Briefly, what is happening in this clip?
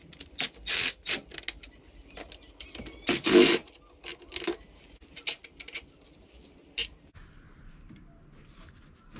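Ratchet clicking and metal tools clinking on bolts as the 12 mm bolts and nuts holding the intake manifold are undone, in many short ticks with a few louder clanks.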